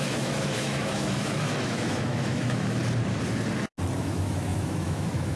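Dirt-track stock car engines running hard around the track, a loud steady drone of several race cars. The sound drops out briefly at an edit about four seconds in, then carries on.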